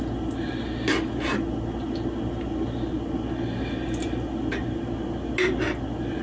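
Spatula scraping home-canned apple pie filling out of a glass canning jar, with two faint sharp clicks, about a second in and near the end, over a low steady hum.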